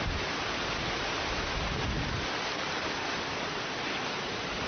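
Steady outdoor rushing of wind through the woods, with a couple of brief low bumps on the microphone, about a quarter second in and again around two seconds in.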